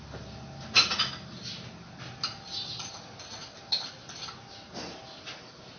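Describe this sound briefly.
Shrimp sizzling softly in a stainless steel pot as a wooden spatula stirs and scrapes them, with a dozen or so sharp knocks of the spatula against the pot.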